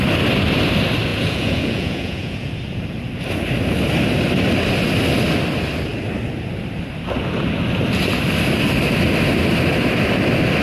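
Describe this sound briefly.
Small ocean waves breaking on the shore and washing up the beach.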